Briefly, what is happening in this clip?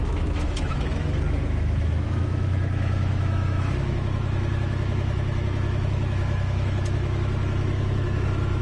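UTB Universal 445 DT tractor's four-cylinder diesel engine running steadily, heard from inside the cab.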